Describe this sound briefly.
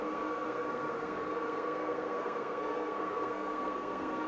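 Chain-driven pallet elevator running, its electric motor and chains lifting a loaded pallet: a steady mechanical hum with several held tones.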